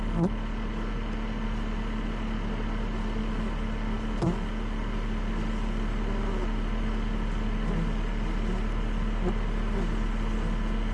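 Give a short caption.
Dacia Solenza car driving over a rough mountain track, its engine and road noise making a steady drone. A handful of sharp knocks break in.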